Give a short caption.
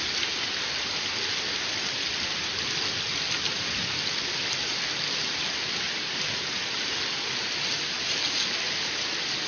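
Steady rushing of a river flowing past the wooded bank.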